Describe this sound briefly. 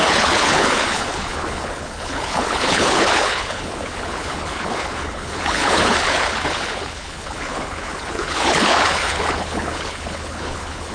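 Ocean surf.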